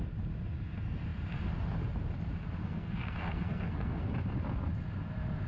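Wind rumbling on the camera microphone: a steady low buffeting noise, brightening briefly about halfway through.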